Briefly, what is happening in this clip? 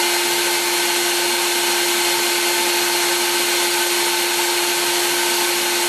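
Shop vac motor running with a steady whine and air rush, its hose held to a Lego four-cylinder engine to drive it on air.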